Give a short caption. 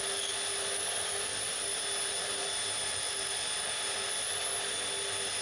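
Maktec electric drill running under load, boring through the steel shaft of a washing machine gearbox.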